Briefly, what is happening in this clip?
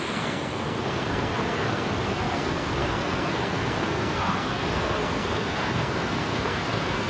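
Mingo Falls, a tall waterfall cascading down a rock face into a rocky creek, giving a loud, steady rush of falling water.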